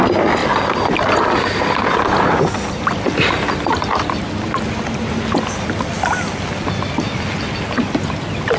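Wet nylon gill net being pulled up out of lake water by hand: faint dripping and small splashes, with scattered light ticks.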